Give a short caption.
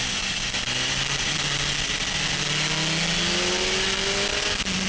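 BMW S1000RR inline-four sportbike engine at track speed, heard from an onboard camera under heavy wind roar.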